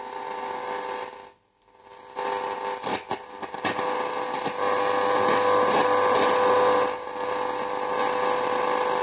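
De Wald 310 valve radio's loudspeaker hissing with static and a steady whistle tone while being tuned. It drops out briefly about one and a half seconds in, then comes back louder with crackles.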